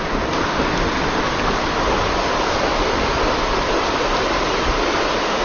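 Shallow creek water running over rocks in a riffle: a steady, even rush.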